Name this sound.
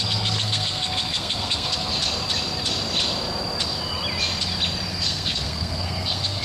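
birds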